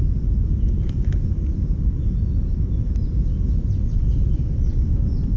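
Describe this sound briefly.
Wind buffeting the microphone outdoors, a steady low rumble.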